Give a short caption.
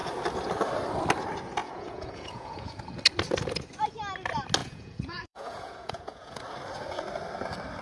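Skateboard wheels rolling on the concrete of a skate bowl, with sharp clacks of the board.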